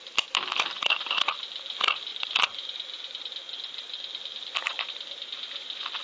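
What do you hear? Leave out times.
Underwater recording from a camera on a fishing line: a steady high-pitched buzzing rattle.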